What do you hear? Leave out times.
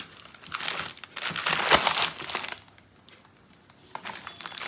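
Gift packing material crinkling and rustling as a wrapped present is pulled open by hand.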